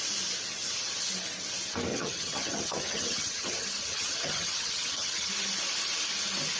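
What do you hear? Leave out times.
A chicken and vegetable stir-fry sizzling steadily in a wok while a wooden spatula scrapes and knocks against the pan.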